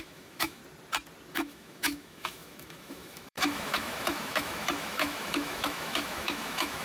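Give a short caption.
Machete chopping into a thick green bamboo culm.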